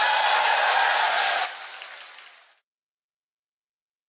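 A large indoor audience applauding with some cheering voices, dropping away sharply a little under two seconds in and fading out completely by about three seconds.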